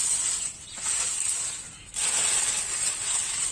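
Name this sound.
crow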